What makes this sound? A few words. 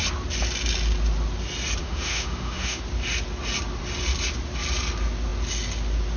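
safety razor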